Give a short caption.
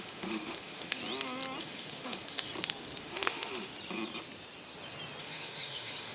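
A dove cooing over and over.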